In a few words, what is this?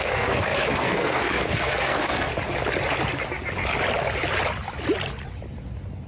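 water splashing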